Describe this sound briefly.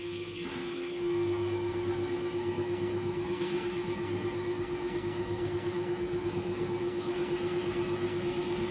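Diesel pump test bench running a CAT 320D fuel pump at 500 rpm during a pressure test.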